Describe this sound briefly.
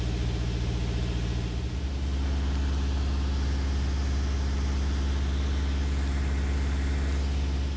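Single-engine light aircraft's engine and propeller droning steadily, heard from inside the cockpit during the landing approach.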